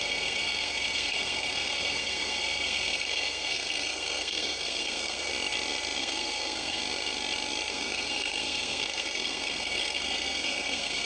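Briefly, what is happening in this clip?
Hitachi DK225A-14 2.5-inch two-platter hard drive spinning with a steady whine.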